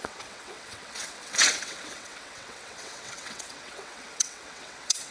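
Shallow creek water running steadily over stones, with a short louder noise from a splash or scrape about one and a half seconds in and a few sharp clicks, like stones or sticks knocking.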